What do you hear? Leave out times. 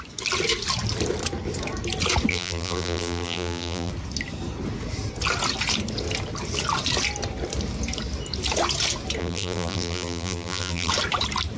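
Milk squirting and dripping into an aluminium pail as a ewe is milked by hand, in irregular spurts.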